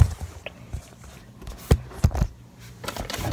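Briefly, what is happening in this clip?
Scattered thumps, knocks and rustles of a phone being handled and moved about close to the microphone.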